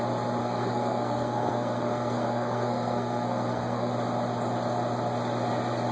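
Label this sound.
aquarium equipment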